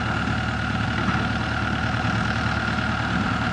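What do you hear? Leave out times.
Schiltrac transporter's engine running steadily while hauling a loader wagon, growing slowly louder as the vehicle comes closer.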